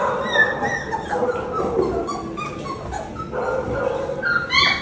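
Four-week-old Labrador Retriever puppies whining and yipping in a string of short, high calls, with one louder bark near the end.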